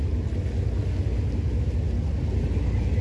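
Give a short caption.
Boat engine running with a steady, loud low rumble, as a motor yacht moves off across the harbour.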